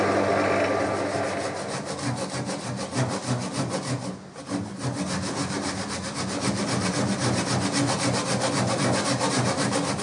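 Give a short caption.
Power tool working wood, with an uneven, pulsing rubbing sound.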